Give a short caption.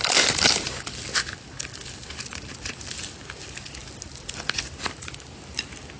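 Scissors snipping through thin plastic packets of soft clay, and the plastic crinkling and tearing as it is cut and pulled open, in scattered bursts with quiet gaps between.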